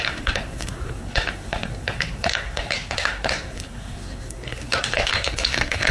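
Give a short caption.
Close-up ASMR handling of a small white model skull: fingers tapping and scratching on its hard shell, making a quick, irregular run of sharp clicks and crackles.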